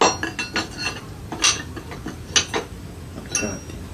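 Hammer tapping a leaf-spring steel axe head to seat it on its wooden handle: about nine irregular metallic clinks, each with a brief ring, the loudest just after the start and about one and a half seconds in.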